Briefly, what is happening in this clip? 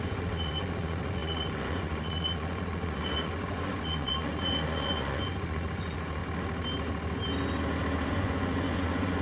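A 1999 NovaBus RTS transit bus's Cummins ISC diesel engine and ZF Ecomat automatic transmission running, heard from on board the bus.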